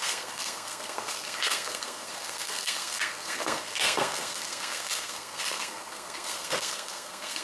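Scissors snipping through a plastic courier mailer bag, with the plastic crinkling and rustling in irregular short crackles as it is cut and pulled apart. The sharpest crackle comes about four seconds in.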